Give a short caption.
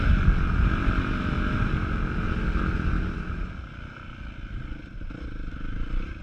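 Yamaha WR250F single-cylinder four-stroke trail bike engines running on a rough lane, with wind rushing over the camera.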